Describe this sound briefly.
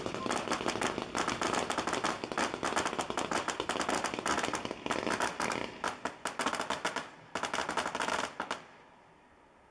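Rapid-fire fireworks barrage.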